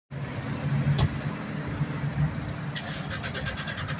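Car engine running close by amid road traffic, a steady low hum, with a single sharp click about a second in.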